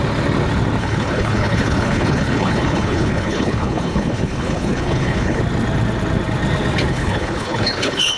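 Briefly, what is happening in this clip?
Tractor's diesel engine running steadily as the tractor drives along, with a continuous low engine note.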